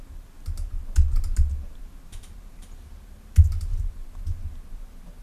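Irregular clicks from a computer keyboard and mouse, several scattered short taps each with a dull thud, the loudest about three and a half seconds in.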